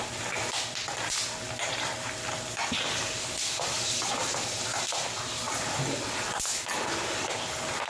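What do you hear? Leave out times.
A metal slotted spoon stirring about a kilo of peanuts frying in shallow oil in an electric pot: irregular scraping and clattering of metal against the pot and the nuts, with the oil sizzling underneath.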